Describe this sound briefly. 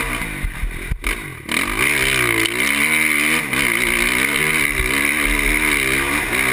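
KTM motocross bike engine revving hard through the gears, its pitch climbing and falling again and again, with the throttle closed briefly several times, heard from a camera mounted on the bike.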